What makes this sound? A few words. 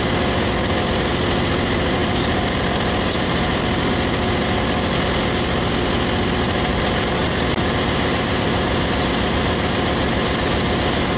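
engine room machinery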